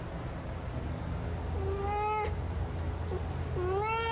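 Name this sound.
cat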